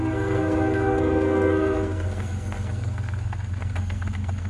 Soundscapes > Urban
Rain And Train And Car
This is a recording of the rain outside my bedroom window. A train passes by, then a car.